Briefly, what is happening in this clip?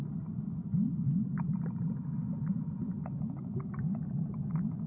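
Low, steady underwater rumble of an aquarium, full of small bubbling blips and faint ticks.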